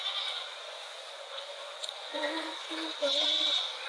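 A woman humming with her mouth closed: three short, level notes in the second half, the last one louder.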